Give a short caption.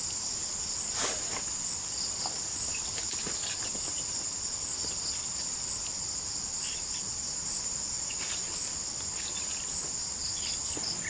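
Steady high-pitched chorus of insects, one of them pulsing rapidly.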